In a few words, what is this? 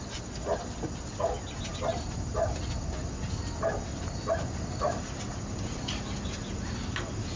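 insect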